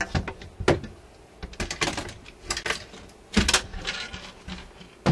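Clicks, knocks and rattles of hands working on an RCA Victor 65U radio-phonograph's record changer and wooden cabinet. Sharp knocks come about half a second in, near the middle and shortly before the end.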